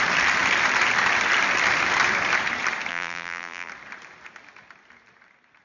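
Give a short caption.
Theatre audience applauding steadily.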